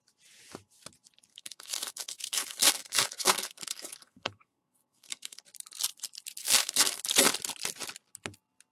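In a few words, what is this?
card pack wrapper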